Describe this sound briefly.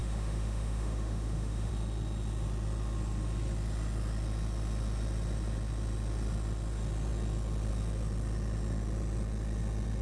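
2000 Ingersoll Rand P185WJDU towable air compressor, driven by a John Deere four-cylinder diesel, running steadily.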